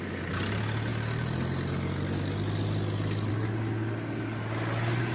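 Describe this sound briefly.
Massey Ferguson tractor's diesel engine running steadily at low revs.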